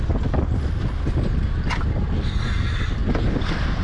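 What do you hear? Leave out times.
Wind buffeting the microphone on an open boat at sea.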